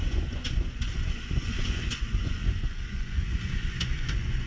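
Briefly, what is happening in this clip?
Fan-cooled two-stroke snowmobile engine running under throttle, with scattered clicks and rattles from the sled.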